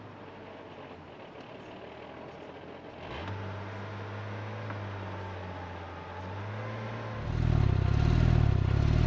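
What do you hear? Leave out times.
Porsche 911 GT2 RS twin-turbo flat-six running at a steady low idle, heard muffled from inside the cabin.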